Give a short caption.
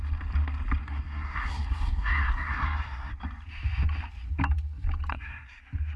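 Mountain bike riding fast over a forest trail: wind rumbling steadily on the microphone, knobby tyres rolling over dirt and dry leaves, and many short clicks and rattles from the bike over bumps.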